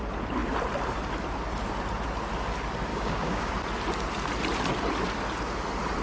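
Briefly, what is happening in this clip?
Steady rushing of shallow river rapids around a kayak as it is paddled down through them, with paddle blades dipping and splashing in the water.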